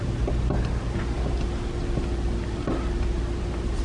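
Two sharp clicks about two seconds apart and a few fainter ticks as fingers pick at painter's tape on a window frame, over a steady low hum.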